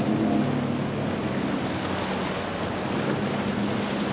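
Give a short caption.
Outboard motors of center-console boats running at speed through choppy water, mixed with breaking waves and wind on the microphone.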